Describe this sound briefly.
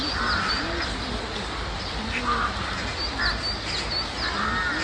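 Crows cawing repeatedly in short harsh calls, with a few faint high chirps of small birds and a low rumble of wind on the microphone underneath.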